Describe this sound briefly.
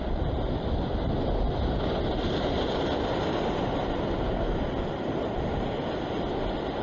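Ocean surf washing and breaking over a rock ledge, with wind rumbling on the microphone.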